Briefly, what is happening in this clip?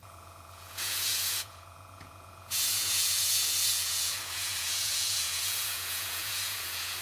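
Airbrush spraying acrylic paint.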